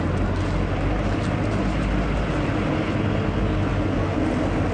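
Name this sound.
tractor engine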